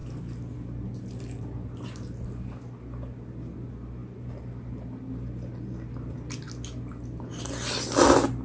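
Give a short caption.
A person eating palabok noodles and fried calamares close to the microphone.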